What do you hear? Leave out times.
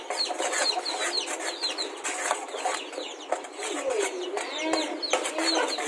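Thick sauce boiling hard in an aluminium pot, a dense crackle of popping bubbles.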